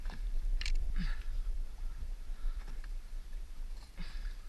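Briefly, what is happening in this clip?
Small waves lapping and splashing against a plastic kayak hull, with a steady low rumble and scattered small clicks and knocks.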